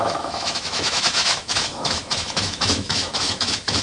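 Steel palette knife being wiped clean on tissue: a quiet run of short, irregular papery rubbing strokes.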